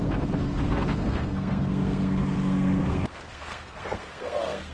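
Motorboat engine running at speed with water rushing along the hull and wind on the microphone. About three seconds in it cuts off suddenly, leaving only a quieter low hum.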